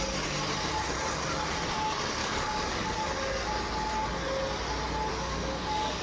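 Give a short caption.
Road traffic going by.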